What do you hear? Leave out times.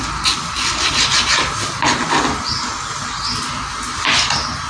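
Kitchen knife cutting tomatoes on a plastic cutting board: irregular taps and scrapes of the blade on the board, with a few louder knocks.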